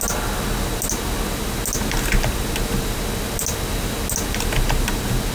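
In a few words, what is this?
computer mouse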